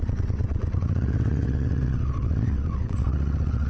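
Honda Africa Twin CRF1000L's parallel-twin engine running at low revs as the bike pulls away slowly. The pitch rises and falls a little as the throttle changes.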